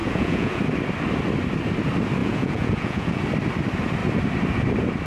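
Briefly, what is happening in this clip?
Steady roar of a jet airliner's engines, unchanging throughout, with wind buffeting the microphone.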